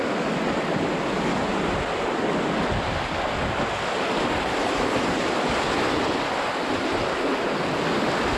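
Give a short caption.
Whitewater rushing and splashing around an open canoe running a spring-flood river rapid: a steady, dense rushing of turbulent water.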